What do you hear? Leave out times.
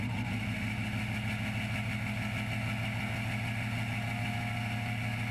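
Ford 6.0 Powerstroke V8 turbodiesel idling steadily just after its first start on a freshly installed KC Turbos 10-blade turbo. The variable-geometry turbo has not yet kicked in, so there is no pre-spool whistle over the engine.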